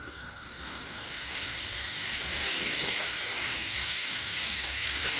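Fillet steaks sizzling as they go onto a hot ribbed cast-iron skillet, the sizzle growing steadily louder as more meat hits the pan.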